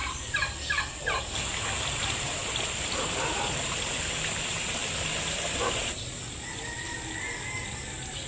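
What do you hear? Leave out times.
Farm poultry calling in a rapid run of repeated notes.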